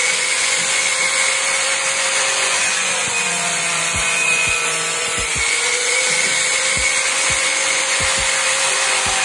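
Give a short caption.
Angle grinder fitted with a hacksaw-type cutting disc, running continuously as it cuts through PVC pipe, with a steady high motor whine over the cutting noise.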